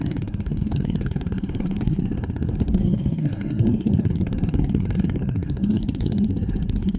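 Motorcycle engine running at idle, an even rapid putter. A few light metallic clinks come about a third of the way in.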